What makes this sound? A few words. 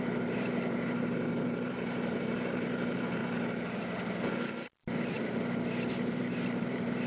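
engine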